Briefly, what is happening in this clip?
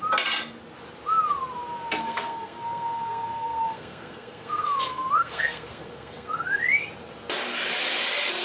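A person whistling a tune in short gliding phrases, with a few sharp knocks of thin wooden strips being handled.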